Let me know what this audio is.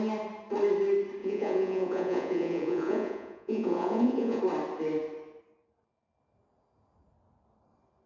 Soundscapes > Indoors
lv school fire drill russian
The voice here says "Attention, fire alarm, everyone leave the building using the exit signs and evacuation plans" Sound recorded on Samsung Galaxy A23